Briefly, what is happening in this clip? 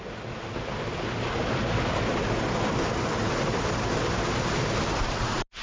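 Small waterfall splashing into its pool.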